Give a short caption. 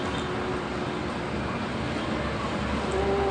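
Motor vehicle engines running, a steady hum of traffic with engine notes gliding up and down.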